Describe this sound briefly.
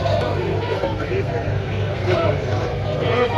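Crowd of spectators talking and calling out, many voices overlapping at once.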